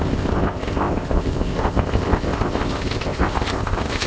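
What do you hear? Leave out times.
Wind rushing over a bike-mounted action camera's microphone as a full-suspension mountain bike rolls down a dirt trail, with a steady crunch of tyres and a constant fine rattle of the bike over the bumps.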